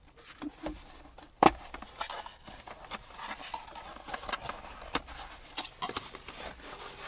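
Hands opening a small stiff cardboard accessory box: light scrapes and taps of handling, with one sharp knock a little under one and a half seconds in.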